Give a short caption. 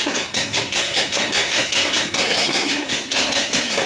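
Utensil stirring dry pancake mix (flour, sugar, salt, baking powder) in a plastic mixing bowl by hand.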